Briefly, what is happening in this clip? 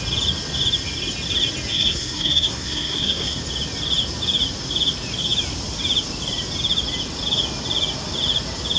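Insects chirping.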